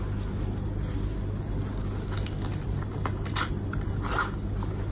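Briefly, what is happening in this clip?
A person eating spicy braised crab pieces close to the microphone: scattered bites and crunches of shell with wet squishing, over a steady low hum.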